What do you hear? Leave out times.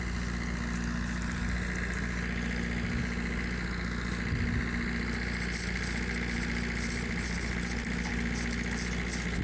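A steady mechanical hum, like an engine running at a constant speed, with a few brief faint sounds and light clicking on top.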